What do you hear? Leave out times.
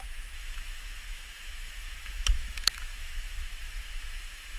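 Ice axe picks and crampon points striking into waterfall ice.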